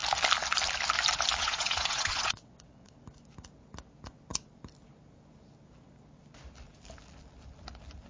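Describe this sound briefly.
Wire whisk beating egg whites in a glass bowl, in spells of fast whisking with pauses of scattered light clicks between.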